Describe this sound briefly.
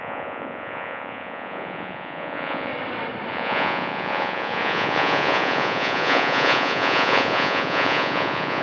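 Jet airliner passing by.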